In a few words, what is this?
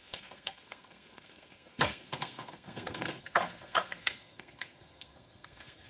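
knocking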